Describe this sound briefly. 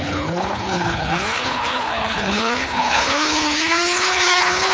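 Smart Fortwo stunt car spinning donuts.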